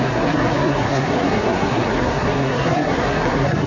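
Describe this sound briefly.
Steady road noise inside a car driving at speed: engine and tyre drone under rushing wind.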